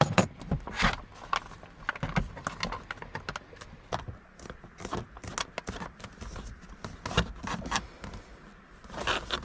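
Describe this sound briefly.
Spoon stirring inside a foil freeze-dried meal pouch: the pouch crinkles and rustles with irregular scrapes and clicks.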